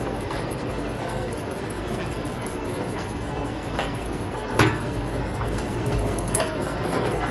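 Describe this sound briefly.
Rain hitting the windows.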